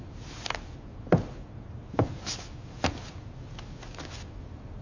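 A series of sharp knocks or thuds, three heavier ones evenly spaced a little under a second apart with lighter, hissier taps between, over a low steady rumble.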